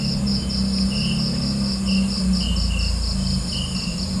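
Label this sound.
cricket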